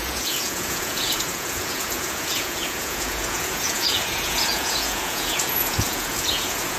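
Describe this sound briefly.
Steady rain falling.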